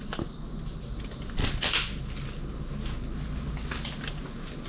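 A slingshot shot: the drawn rubber bands are released with one sharp snap about one and a half seconds in, launching a stone, followed by a few quick smaller clicks.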